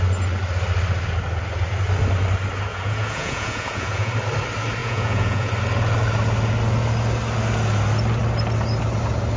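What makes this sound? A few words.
diesel engine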